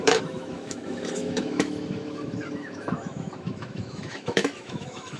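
Metal parts of a dismantled angle grinder being handled on a workbench: the armature and housing give a few sharp clicks and knocks, the loudest a double knock about four and a half seconds in.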